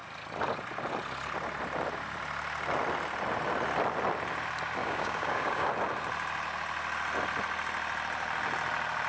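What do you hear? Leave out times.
Deutz-Allis 6240 tractor's air-cooled three-cylinder Deutz diesel running steadily at low speed as the tractor moves.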